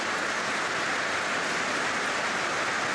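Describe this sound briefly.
Sustained applause from a large audience, a dense, even clapping that holds steady.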